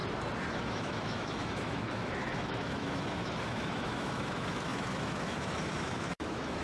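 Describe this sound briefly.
Steady city traffic noise, a continuous hum of road vehicles.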